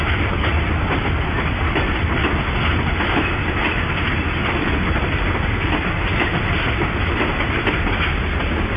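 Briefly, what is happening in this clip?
Passenger coaches of a diesel-hauled train rolling past on the adjacent track: a steady rumble of steel wheels on rail with frequent small clicks.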